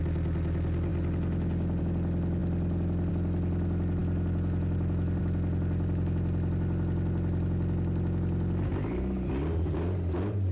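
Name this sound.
car engine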